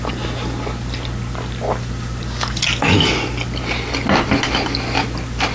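Close-miked mouth sounds of a person drinking from a water bottle and chewing: scattered wet clicks and smacks, a louder mouth noise about two and a half seconds in and a sharp click about a second later, over a steady low hum.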